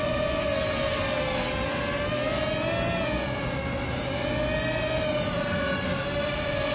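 Reely MC 120 micro quadcopter's motors and propellers whining steadily in flight, the pitch wavering gently up and down.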